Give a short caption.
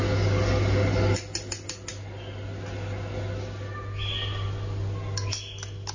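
A metal spoon clinking rapidly against a drinking glass while stirring, in three short runs of quick ticks.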